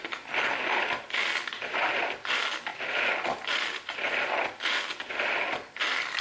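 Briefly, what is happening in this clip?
Hand-operated food chopper mincing vegetables.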